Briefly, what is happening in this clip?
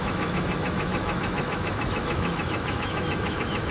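Street traffic: cars passing on a road.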